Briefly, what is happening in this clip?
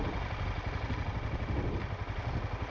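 Honda motorcycle engine running as the bike rides along.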